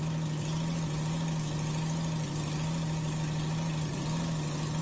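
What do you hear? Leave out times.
Datsun Z's L-series inline-six engine idling steadily.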